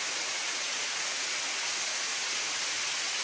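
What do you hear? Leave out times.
Waterfall spilling in thin streams down a steep rock face: a steady hiss of falling and splashing water.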